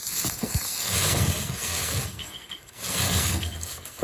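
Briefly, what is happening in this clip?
Footsteps crunching and rustling through deep dry fallen leaves on a slope, in uneven surges with short pauses between them.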